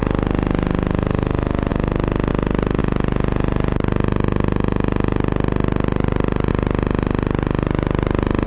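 Steady hum and hiss with a fast, even flutter and no other events: the noise of a blank soundtrack on silent archive film.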